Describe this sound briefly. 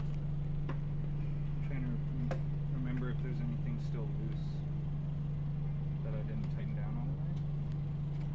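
A loud, steady low machine hum that does not change, with faint voices in the background and a few light clicks of hands working metal fittings.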